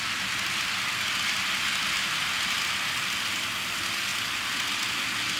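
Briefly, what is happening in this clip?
N-gauge model electric trains, a KATO 485 series and a green 103 series, running on the layout: a steady rattle of wheels on the track with a faint motor hum.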